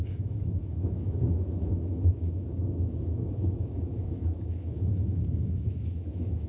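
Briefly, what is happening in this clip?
Rolling thunder in a continuous low rumble.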